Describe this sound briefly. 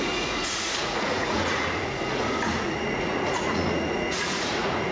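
A CNC wood-cutting line running, with a steady high-pitched whine over the machine noise.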